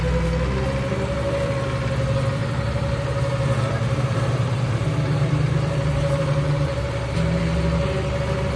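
Zetor 7340 Turbo tractor's four-cylinder turbodiesel engine running steadily, heard from inside the cab, with a steady high whine over the low drone.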